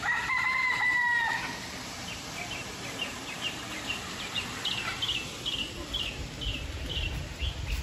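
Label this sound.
rooster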